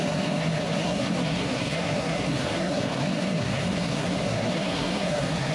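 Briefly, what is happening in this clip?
Heavy diesel engines of a ready-mix truck and a concrete pump running steadily at the pump hopper, with a dense even rushing noise over them.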